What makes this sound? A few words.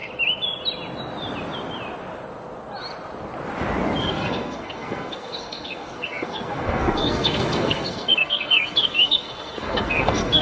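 waves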